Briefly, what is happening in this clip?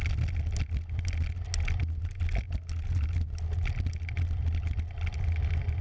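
Cyclocross bike riding fast over a dirt and sand forest trail, picked up by a camera mounted on its handlebars: a loud, steady low rumble of wind and vibration, with frequent sharp clicks and rattles as the bike jolts over bumps.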